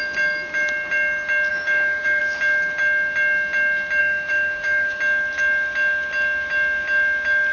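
Railway level-crossing warning bell ringing in a steady, even rhythm of about three strokes a second, each stroke ringing on into the next.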